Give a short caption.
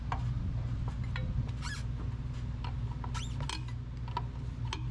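Scattered metallic clicks and clinks.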